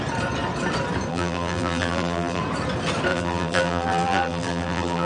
marseille harbour - a special transportation machine unloading a ship sideways
Marseille, France